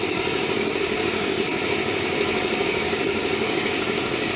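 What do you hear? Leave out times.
Airbrush spraying paint in short on-and-off bursts of hiss, over a small air compressor running steadily.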